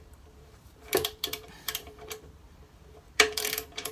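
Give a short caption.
Ratchet wrench tightening the engine guard's mounting bolts to torque: short runs of quick metallic ratchet clicks, in several bursts with pauses between.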